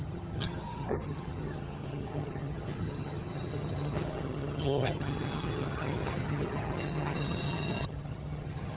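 Street traffic noise: a steady low rumble of vehicles, with a short voice about halfway through. The level drops suddenly about eight seconds in.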